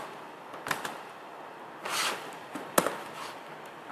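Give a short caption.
Scattered computer keyboard keystrokes over faint room tone: single clicks and a short cluster of taps.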